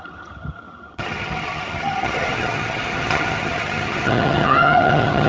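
Steady rush of a waterfall pouring into a canyon pool, cutting in suddenly about a second in after a quieter stretch, with a voice calling out near the end.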